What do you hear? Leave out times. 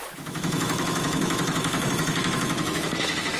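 Engine sound running with a fast, even rattle.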